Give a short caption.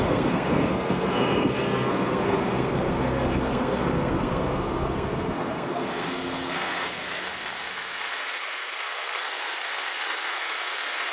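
Steady vehicle noise.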